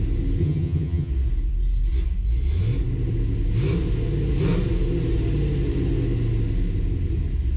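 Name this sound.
truck engine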